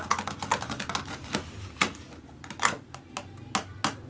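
A plastic whisk beating shaving gel into foam in a plastic container, clicking against its sides. The clicks come fast at first and then become slower, sharper strikes.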